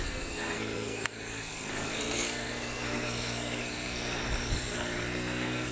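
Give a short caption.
A small petrol engine running nearby, its pitch rising and falling several times as the throttle changes, over a rushing noise, with an occasional click.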